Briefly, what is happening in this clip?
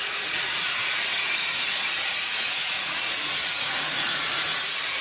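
Steady loud hiss of steam escaping from Caledonian Railway No.419, a 0-4-4 tank engine standing at the platform.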